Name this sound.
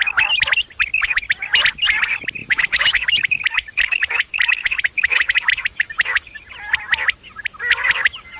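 quail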